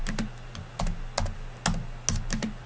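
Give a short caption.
Typing on a computer keyboard.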